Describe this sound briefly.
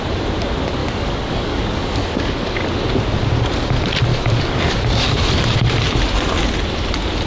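Outdoor woodland ambience: a steady soft hiss.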